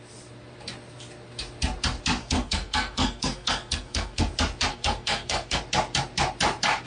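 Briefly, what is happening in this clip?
A hammer pounding the edge of a thin metal sheet over a table edge to bend it over.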